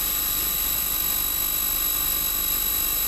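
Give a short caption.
Steady whirring of a home-movie film projector running, an even hiss with a constant high-pitched whine over it.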